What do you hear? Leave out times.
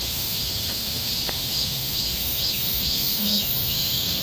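Insects singing in a steady, high-pitched chorus.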